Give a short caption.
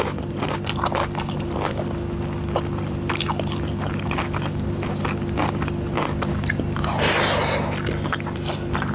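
Close-miked eating by hand: biting and chewing biryani and chicken curry, heard as many short, sharp mouth clicks and crunches.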